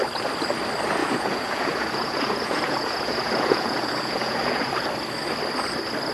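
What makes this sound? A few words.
water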